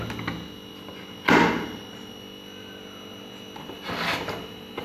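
Plastic paper-compartment cover of a thermal receipt printer snapping shut: one sharp click about one and a half seconds in, after a smaller knock at the start. Softer handling noise follows near the end as the printer is moved.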